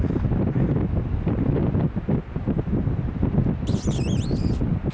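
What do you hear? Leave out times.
Wind buffeting the camera microphone.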